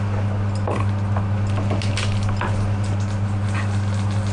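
Garlic cloves being crushed and handled with a kitchen knife on a wooden cutting board: a few light, scattered taps and knocks, over a steady low hum.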